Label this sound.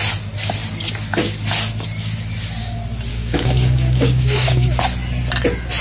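grinding stone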